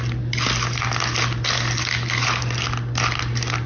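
A plastic spoon stirring dry dog-food kibble and cereal pieces in a plastic bowl: a dense run of small clicks and rattles, with a steady low hum underneath.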